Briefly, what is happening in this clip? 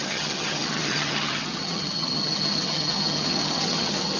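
Car-chase film soundtrack: a Lotus Esprit S1's engine revving hard, its pitch rising and falling again and again through gear changes, with tyre noise and skidding between. The sound changes abruptly at several points as the shots cut.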